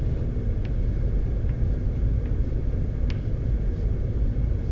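Steady low room rumble, with a few faint, sharp taps of chalk on a blackboard as a small cube is drawn.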